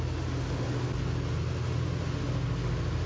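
Tour boat's engine running steadily under way, a low drone, with a rush of wind and water from the boat's motion.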